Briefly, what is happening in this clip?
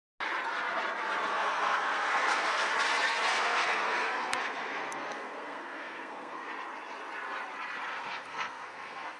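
BVM Ultra Bandit model jet's JetCat P-200 gas turbine heard from the ground as the plane flies past overhead: a loud jet noise with sweeping, phasing tones as it moves.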